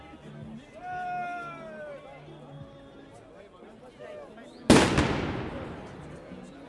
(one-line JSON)
{"title": "Cr Victor Hugo, Saint-Étienne, France - St-Etienne (42000)", "date": "2018-12-08 14:00:00", "description": "St-Etienne (42000)\nManifestation des \"Gilets Jaunes\"", "latitude": "45.43", "longitude": "4.39", "altitude": "536", "timezone": "Europe/Paris"}